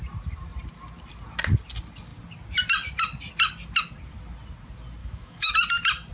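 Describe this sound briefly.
KONG squeaky tennis ball being squeezed.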